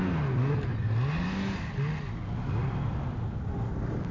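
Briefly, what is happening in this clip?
Snowmobile engines running, revved up and down several times.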